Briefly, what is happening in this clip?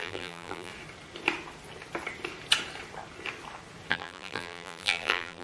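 Close-miked eating sounds from people eating chicken feet in egusi stew with rice: irregular wet chewing, sucking and lip smacks, with a wooden spoon scraping a plate.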